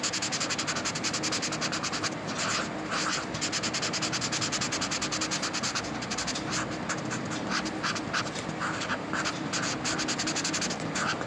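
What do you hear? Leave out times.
Pencil lead scratching across textured drawing paper in a quick run of short strokes with brief pauses between them.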